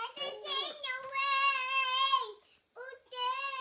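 Young girl singing the blues in high, long-held notes with a wavering pitch: two drawn-out phrases with a short break between them, the second starting about two and a half seconds in.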